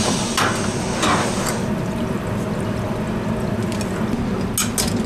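Round yeast donuts frying in a deep fryer: hot oil sizzling steadily. A few sharp metal clanks come from the fryer's wire screen, at the start and twice near the end, as the batch is lifted out of the oil.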